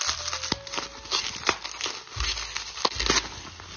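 Bubble wrap crinkling as hands pull it open and peel it off a small cardboard box, with several sharp crackles.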